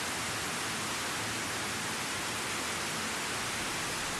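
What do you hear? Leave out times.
Loud, steady hiss of static noise, even across all pitches, covering the soundtrack.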